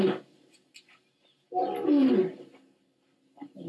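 Dromedary camel calling: two loud calls, each under a second long, the first ending about half a second in and the second about two seconds in.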